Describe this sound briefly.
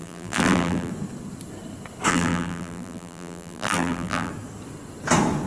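Container freight train rolling past.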